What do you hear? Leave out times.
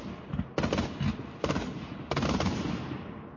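Aerial fireworks shells bursting.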